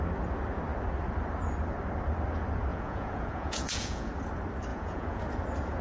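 A single slingshot shot about three and a half seconds in: the Snipersling .5 flat bands of a Prime Fork PFX-c slingshot are released with one sharp snap.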